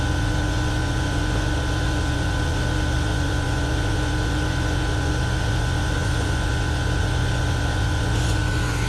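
Steady low hum of reef aquarium equipment such as a running pump, with a few faint steady tones above it and a light hiss.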